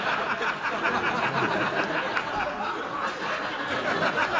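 A studio audience laughing together, a steady wave of many voices that holds for several seconds and dies away just as the host speaks again.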